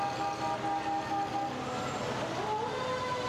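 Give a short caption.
Fire engine sirens wailing: a long siren tone that slowly falls in pitch.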